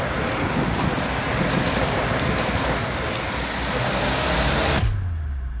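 Street traffic noise: a road vehicle running close by, a low rumble under a steady hiss. About four and a half seconds in, the upper part of the sound cuts off suddenly, leaving only a muffled low rumble that drops in pitch.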